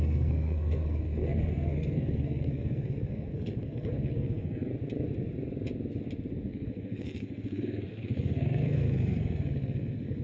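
Honda Wave underbone motorcycle's single-cylinder four-stroke engine running as the bike rolls slowly and pulls up, with a brief swell in the engine note near the end.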